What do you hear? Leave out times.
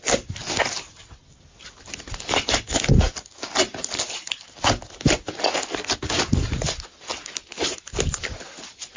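Hands stretching, pulling apart and squeezing glossy slime: sticky clicking, crackling and popping that comes in irregular spells with brief pauses.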